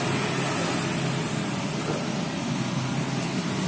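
Steady outdoor background noise: an even hiss with a low hum underneath, with no distinct events.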